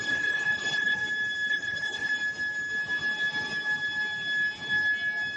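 IGBT billet induction heating furnace in operation: the induction coils give a steady high-pitched whine with fainter overtones, over a continuous rumble and hiss of the heating line.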